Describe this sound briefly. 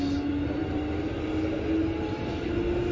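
Keikyu 1500-series electric train running, heard from inside behind the cab.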